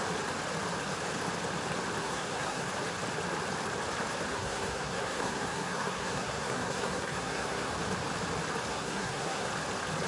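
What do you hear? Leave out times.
Forest brook rushing as it tumbles downhill: a steady, unbroken rush of water.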